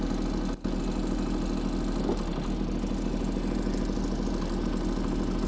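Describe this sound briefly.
Kubota K008-3 mini excavator's small D722 three-cylinder diesel running steadily.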